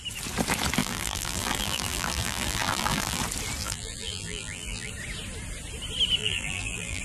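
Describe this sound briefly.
Outdoor nature ambience.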